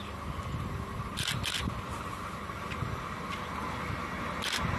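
Siemens Vectron electric locomotive approaching: a low rumble that builds toward the end, with sharp clicks of its wheels over rail joints, two close together about one and a half seconds in and another near the end.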